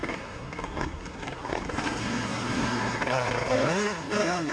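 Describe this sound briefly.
Dirt bike engine revving hard as the rider accelerates and eases off over and over, its pitch climbing in repeated sweeps and dropping back between them.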